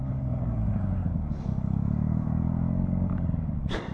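A 125 cc two-cylinder chopper's engine running on engine braking as the bike slows, its note dipping and then holding fairly steady. A brief rush of noise comes about four seconds in.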